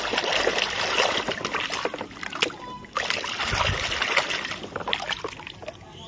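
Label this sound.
water splashing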